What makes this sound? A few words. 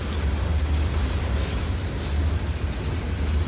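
freight train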